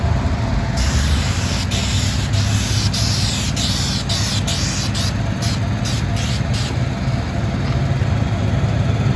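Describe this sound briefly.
Asphalt sealer hissing from a hose-fed spray wand, over the steady low running of the spray rig's engine-driven pump.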